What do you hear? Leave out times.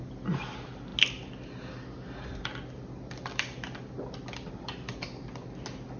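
Thin plastic water bottles crackling and clicking as they are gripped and gulped from, a few scattered sharp clicks.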